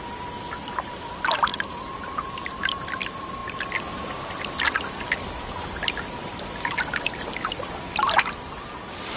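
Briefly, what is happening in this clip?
Trickling, dripping water sound: a steady hiss with scattered sharp drops.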